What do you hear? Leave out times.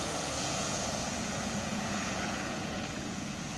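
Cessna 208B Grand Caravan's Pratt & Whitney PT6A turboprop running as the aircraft taxis: a steady turbine whine over the propeller's drone.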